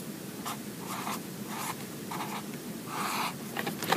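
Dry-erase marker writing on a small whiteboard: about half a dozen faint, short strokes, the one a little after three seconds the longest.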